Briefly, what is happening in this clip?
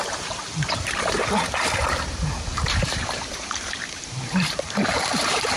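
Water splashing and sloshing irregularly as hands work in a flooded hole while hand fishing for catfish.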